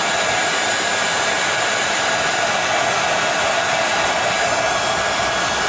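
Embossing heat tool blowing hot air onto a candle, a steady even hiss from its fan and airflow, the heat softening the wax surface.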